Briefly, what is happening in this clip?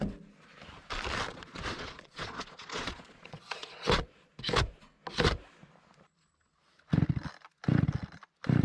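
A run of short knocks and rasps.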